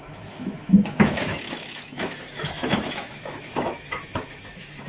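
Two sharp thuds close together about a second in, followed by scattered lighter knocks and rustling.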